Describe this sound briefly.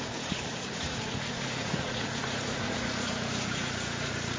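An engine running steadily with a low drone.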